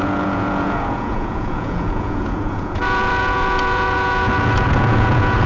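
Car horn sounding for about a second, then a long steady horn blast from about two and a half seconds in, over a constant low rumble of engine and road noise.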